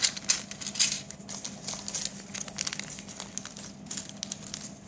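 Clear plastic parts bags full of loose building bricks crinkling and rustling as a hand picks them up and handles them. It is busiest in the first two seconds, then thins out.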